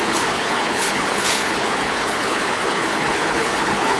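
Small DC motor of a speed-control trainer running with a steady mechanical hum and hiss while its speed is slowly raised toward 1200 rpm. A few faint clicks come early on.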